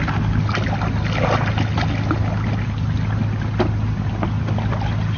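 Shallow muddy water splashing and sloshing as people wade through a flooded rice paddy and bail water with a plastic bucket. Scattered small splashes and clicks sit over a steady low hum.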